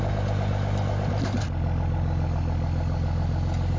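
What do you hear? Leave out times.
Homemade forwarder's engine running steadily and loud as the loaded machine works through mud.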